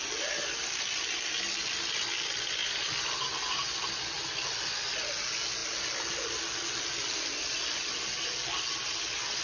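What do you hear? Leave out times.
Water running steadily from a bathroom sink tap.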